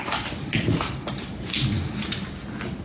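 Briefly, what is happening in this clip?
Paper squares rustling and crinkling as they are handled and pressed onto a stack, with scattered light taps and clicks on the table.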